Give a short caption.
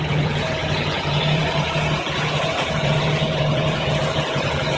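Oldsmobile Holiday 98's Rocket V8 idling steadily.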